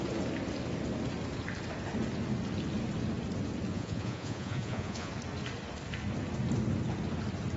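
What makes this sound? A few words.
rain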